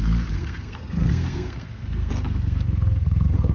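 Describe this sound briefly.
Honda Civic EK hatchback engine heard from outside through an aftermarket HKS exhaust and headers.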